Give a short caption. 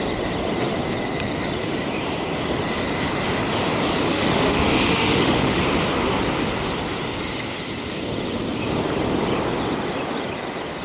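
Ocean surf breaking and washing up a sandy beach, with wind rumbling on the microphone.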